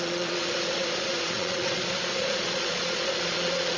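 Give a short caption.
Spindle of a TwoTrees TTC450 Pro hobby CNC machine milling a slot in plywood with an upcut bit: a steady high whine over the hiss of cutting.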